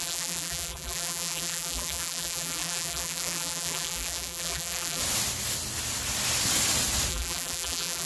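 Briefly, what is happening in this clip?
Thin clear plastic bag crinkling and rustling continuously as hands handle it, with many small sharp crackles.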